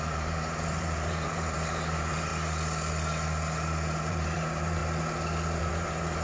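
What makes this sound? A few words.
excavator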